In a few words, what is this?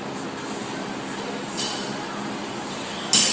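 gym equipment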